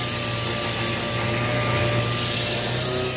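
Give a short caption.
Pneumatic DA sander with a 40-grit disc grinding pitted, peeling chrome off a steel bumper down to bare metal. It makes a continuous high whine with a gritty rasp, and the pitch sags and recovers as the disc is pressed into the metal.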